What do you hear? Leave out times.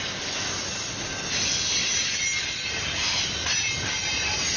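Double-stack intermodal container cars rolling past at close range: a steady rumble of steel wheels on rail with a thin, high wheel squeal held over it.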